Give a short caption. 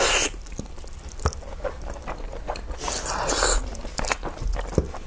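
Close-miked wet chewing and lip-smacking from eating braised pig's trotters by hand, with many small sharp clicks and a few longer sucking sounds.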